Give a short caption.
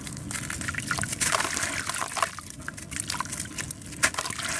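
Sand-and-cement concrete crumbled by hand into a bucket of water: gritty crunching as the chunks break, with crumbs and grains pattering and trickling into the water. It comes in bursts, with three short quieter pauses.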